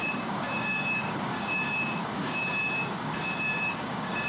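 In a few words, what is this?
level crossing alarm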